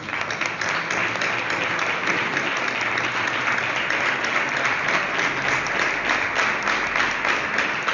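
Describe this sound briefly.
Audience applauding.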